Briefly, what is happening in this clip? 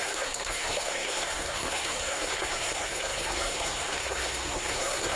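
A steady stream of water pouring from a DIY mini submersible pump's outlet pipe and splashing onto wet soil.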